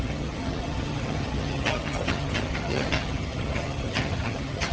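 A spatula stirring and scraping a thick milk-based masala in a metal pan, with several sharp clicks of the spatula against the pan from about two seconds in, over a steady low roar and hiss of the kitchen.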